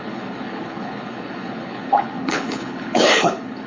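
A man coughing and spluttering with a throat burnt by a shot of straight Tabasco sauce: a couple of short coughs about two seconds in, then one loud cough a second later.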